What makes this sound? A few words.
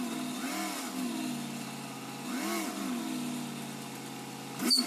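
truck engine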